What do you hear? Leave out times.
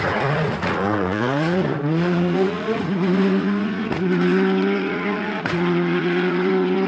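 Rally cars on a closed special stage, engines revving hard up and down through the corners with quick gear changes and some tyre squeal; one is a Citroën Xsara WRC with its turbocharged four-cylinder.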